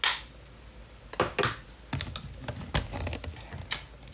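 Handling noise from a phone filming at close range as it is picked up and turned: a handful of sharp clicks and knocks, the loudest just after the start, with soft low rumbles between.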